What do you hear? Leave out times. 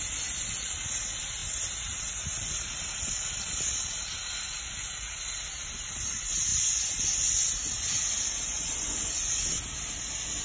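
Soda-blasting gun spraying compressed air and soda media against brickwork: a loud, steady hiss.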